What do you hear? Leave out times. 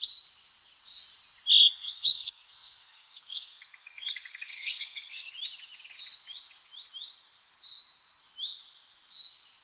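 Songbirds chirping and trilling, faint, with a few louder sharp chirps in two clusters.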